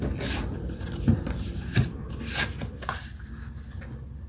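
Paper and card sample sachets rustling and sliding on a tabletop as they are handled, with two soft thumps about a second and two seconds in.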